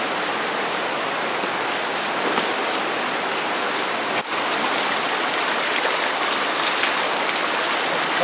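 Steady rush of water from a small waterfall running down a rock face, with a brief break about halfway and a brighter hiss after it.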